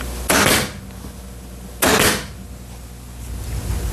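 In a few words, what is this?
staple gun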